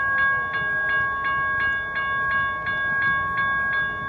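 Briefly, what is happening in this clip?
Railroad crossing bells (General Signals Type 1) ringing continuously as the crossing activates and the gates lower.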